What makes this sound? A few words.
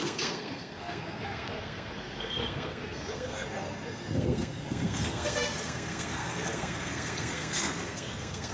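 traffic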